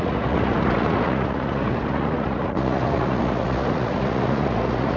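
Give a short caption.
Several Bell UH-1 Huey helicopters running close by, a steady churn of rotors and turbines.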